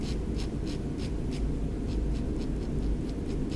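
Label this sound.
dip pen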